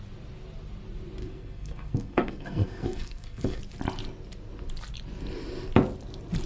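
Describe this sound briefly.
Fingers mixing basmati rice into oily chicken curry gravy on a plate, close to the microphone: wet, sticky squelches and scattered clicks.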